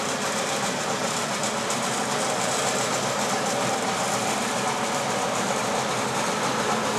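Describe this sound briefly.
Coffee-bean sieving machine running steadily, its shaking mesh screen driven by an electric motor through a belt and pulley: a continuous, even mechanical noise.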